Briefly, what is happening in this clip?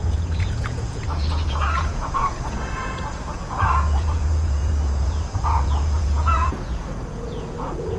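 Poultry clucking and calling in short, scattered calls, with light knocks and scrapes from a knife cleaning chicken heads in a metal bowl.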